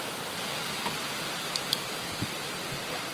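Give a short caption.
Steady, faint background hiss of outdoor ambience.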